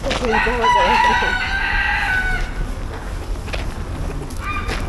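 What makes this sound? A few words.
rooster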